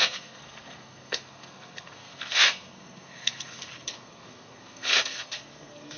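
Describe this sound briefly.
A retractable steel tape measure being pulled out and held against a tyre.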